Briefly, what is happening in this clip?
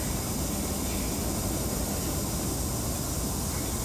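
Freight train's tank cars and boxcars rolling past: a steady rumble and clatter of steel wheels on the rails.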